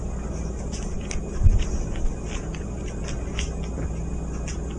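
Scattered light clicks and taps from kittens moving about at a plastic pet door on a tile floor, with one dull thump about one and a half seconds in.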